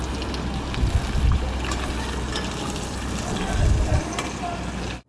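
Sausage sizzling in olive oil in a frying pan, a steady hiss with scattered small crackles, cutting off abruptly near the end.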